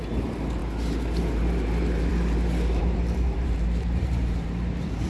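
A motor vehicle's engine running close by, a low steady drone that swells to its loudest about halfway through and then eases off.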